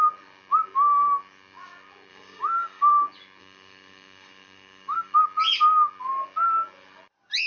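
Cockatiel whistling: clear single-pitch notes, many starting with a quick upward slide, in two short phrases over a faint steady hum. Near the end comes one short, harsher chirp.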